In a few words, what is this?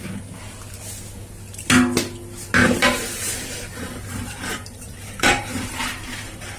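cooking pot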